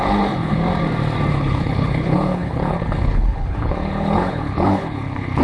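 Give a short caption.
Small single-cylinder pit bike engine revving up and falling back again and again as it is ridden round the track.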